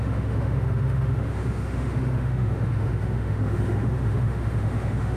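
Steady engine and road drone of a moving vehicle on a highway, heard from inside the cab.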